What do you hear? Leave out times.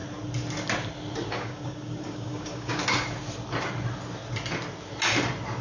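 Plastic Duplo bricks and toy pieces clicking and knocking as they are handled, a few separate sharp clicks over a faint steady hum.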